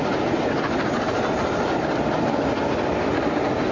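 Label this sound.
steam locomotive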